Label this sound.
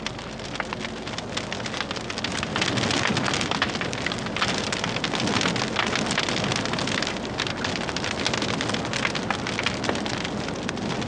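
bonfire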